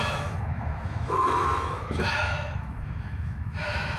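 A man breathing hard in about four heavy puffs and gasps, one with a brief strained voiced catch about one and a half seconds in: pained breathing from the burn of superhot chilies, while he fights off nausea.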